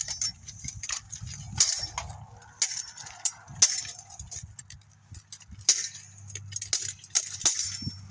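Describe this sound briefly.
Steel swords striking plate armour and armour plates clanking as two armoured fighters spar at close quarters: a run of sharp, irregular metal clanks and clashes.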